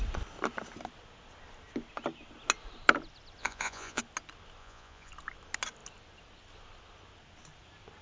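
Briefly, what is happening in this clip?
Stainless steel food thermos being unscrewed and opened.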